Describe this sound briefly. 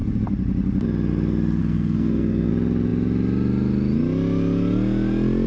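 2014 Yamaha R1's crossplane inline-four engine pulling hard on the road, heard through a helmet microphone. Its pitch climbs steadily as the bike accelerates.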